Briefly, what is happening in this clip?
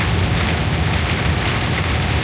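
Rain pattering on the window and body of a moving vehicle, heard from inside, over a steady low rumble of the vehicle on the wet road.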